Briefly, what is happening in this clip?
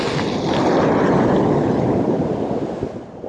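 Ocean surf washing over a rock ledge.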